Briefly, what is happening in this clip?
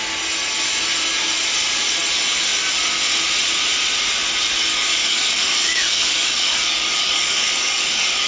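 Electric arc welding on a stainless steel pipe joint: a steady, loud hiss that holds without a break.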